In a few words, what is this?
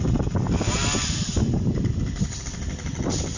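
chainsaw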